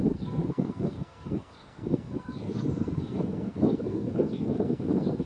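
Irregular, gusty low rumble of noise on the camera's microphone, the loudest sound throughout. Behind it a small bird gives faint high chirps, repeating about one and a half times a second, and a faint steady tone starts about half a second in.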